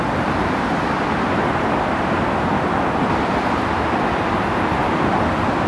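Steady, even rushing noise, heaviest in the low and middle range, with no distinct events.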